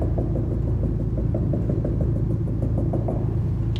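Dry-erase marker tapping out short dashes on a whiteboard, a quick run of light ticks at about five a second.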